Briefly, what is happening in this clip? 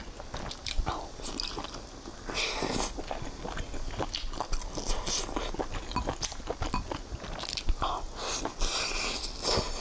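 Close-up mouth sounds of someone eating a sauce-dipped, meat-filled steamed bun: bites and chewing with many small clicks and smacks.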